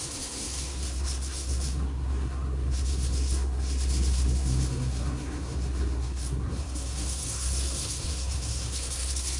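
Charcoal being scrubbed across drawing paper in shading strokes: a fine scratchy hiss in four spells with short breaks, stopping about nine seconds in.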